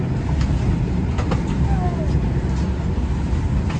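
Steady low hum of air and machinery inside a parked Boeing 737-800's empty cabin, with a few light clicks and knocks.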